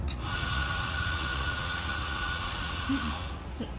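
A click, then a steady mechanical hissing whir with a thin high whine for about three seconds, cutting off suddenly.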